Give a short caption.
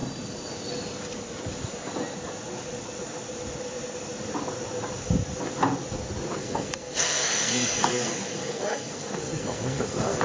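Steam locomotive Whillan Beck, a 15-inch-gauge engine, standing in steam on a turntable, with scattered metallic clanks over a faint steady tone.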